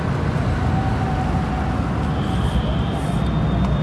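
Steady low outdoor background rumble, with a faint thin tone in the middle and a faint high tone in the second half.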